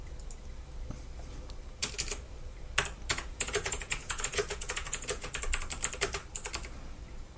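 Typing on a computer keyboard: a quick run of key clicks starting about one and a half seconds in, then a brief pause and a last short burst near the end.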